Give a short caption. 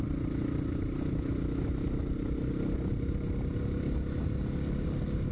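Motorcycle engine running at a steady cruise, heard from the rider's seat, with heavy low wind rumble on the microphone in strong gusty wind.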